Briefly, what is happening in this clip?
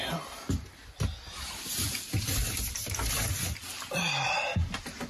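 Irregular knocks and thumps from things being handled and moved in a camper's small interior.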